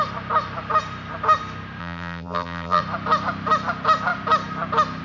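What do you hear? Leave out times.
Canada geese honking back and forth: a few scattered honks.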